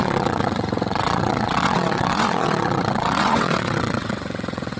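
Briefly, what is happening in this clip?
Motorcycle engine revved repeatedly through an Akrapovič dual-outlet slip-on muffler with its silencer insert fitted, the pitch rising and falling with each throttle blip.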